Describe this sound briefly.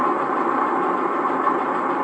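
Diesel engine of a JNR DE10 diesel-hydraulic locomotive running at a steady speed, heard from the deck of the coach coupled behind it, on an old cassette recording.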